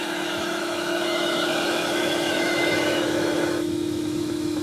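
Ashbys Enforcer 400 PSI carpet extraction machine running with a steady hum and a rush of exhaust air. About three and a half seconds in, the rush turns abruptly duller and quieter as a silencer is pushed onto its rear exhaust.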